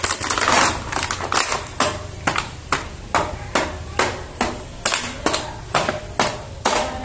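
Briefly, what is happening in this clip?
Small plastic toy cars being pressed and pushed along a tabletop, with spells of rapid clicking and rattling, mixed with the crinkle of the plastic blister packaging being handled.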